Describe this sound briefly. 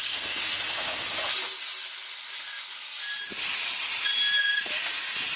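Peckett No. 1438 steam locomotive on the move, heard from the brakevan behind it: a steady hiss of steam with scattered clicks.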